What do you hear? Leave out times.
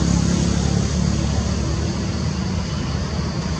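Steady background noise: a constant low hum under an even hiss, with no distinct events.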